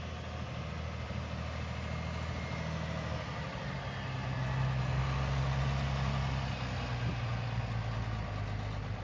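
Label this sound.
dump truck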